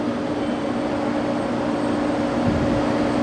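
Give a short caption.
Electric train approaching on an elevated line, its running sound growing steadily louder over a steady low hum.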